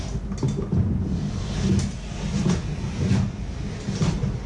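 A utility knife clipped to a tape measure scores down a standing sheet of drywall while work boots shuffle sideways on the subfloor. It comes as an uneven run of scrapes and low knocks.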